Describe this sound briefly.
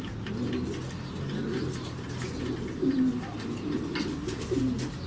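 Racing pigeons cooing in their loft, many low overlapping coos running on without pause, with a few sharp knocks now and then.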